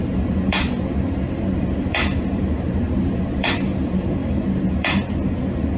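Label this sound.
metronome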